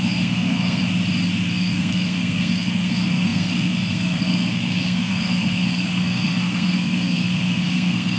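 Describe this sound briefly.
Crickets chirping at night.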